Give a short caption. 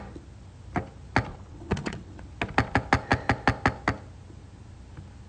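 Calculator keys being pressed: a few separate clicks.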